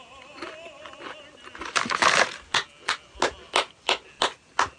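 A crunchy bite into a Honey Butter Chip potato chip, followed by eight even hand claps at about three a second.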